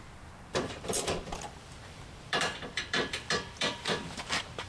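Socket ratchet wrench clicking in two runs, about a second in and again from about two and a half seconds in, while loosening the flange nuts that hold the front bumper cover.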